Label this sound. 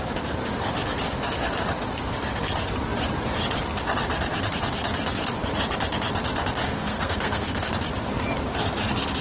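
pencil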